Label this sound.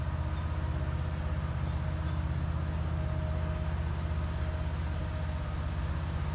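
diesel locomotive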